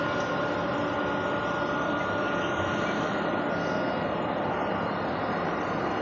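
Steady mechanical drone of running machinery, with a few held tones over a broad hum and no change in level.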